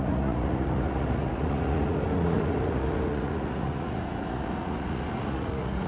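Ford Super Duty pickup's 6.7 L Power Stroke V8 turbodiesel running steadily under heavy load, its tyres spinning and churning deep sand as it drags a loaded trailer.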